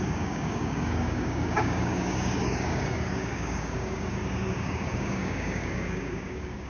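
Mercedes-Benz intercity coach's diesel engine pulling away down the road amid steady traffic noise, growing a little quieter near the end.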